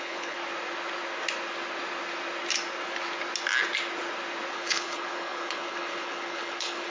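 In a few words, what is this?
kitchen knife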